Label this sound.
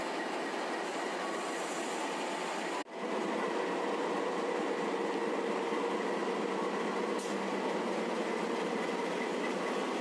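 train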